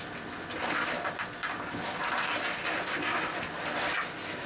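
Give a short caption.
Dumeril's monitor lizards shifting on loose soil substrate.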